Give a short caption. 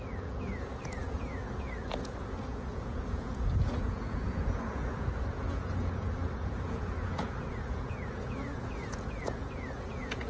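Honeybees buzzing around opened hives, a steady hum, with several sharp clicks and knocks now and then.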